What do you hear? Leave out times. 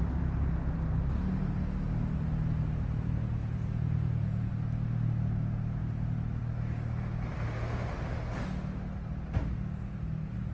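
Steady low drone of a motor vehicle running.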